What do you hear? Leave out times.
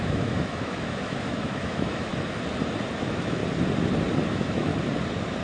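Water pouring steadily over a small waterfall at a riverbank ledge: an even rushing noise.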